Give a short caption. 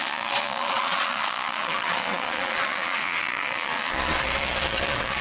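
A car being driven, its engine holding a steady, slightly wavering note over road and wind noise.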